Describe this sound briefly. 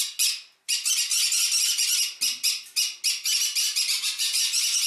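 A flock of green-cheeked conures screeching.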